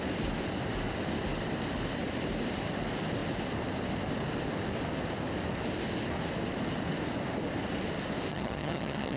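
Steady rush of wind over a wing-mounted camera on an Aeroprakt A22 Foxbat light plane in cruising flight, with the engine and propeller running underneath.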